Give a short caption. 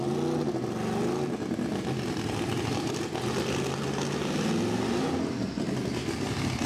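Sauber-Mercedes C9's twin-turbo V8 revved up and down by the throttle several times in the first two-thirds.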